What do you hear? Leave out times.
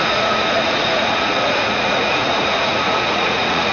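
F-35B Lightning II's jet engine running at taxi power: a steady, loud rush of jet noise with a high-pitched turbine whine made of several held tones.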